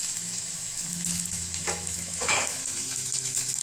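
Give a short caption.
Chopped garlic frying in hot mustard oil in a small steel tadka ladle over a gas burner: a steady sizzle with scattered crackling pops, cooking toward golden brown.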